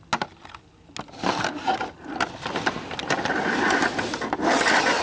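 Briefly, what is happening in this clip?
Clicks and knocks of the camera being handled.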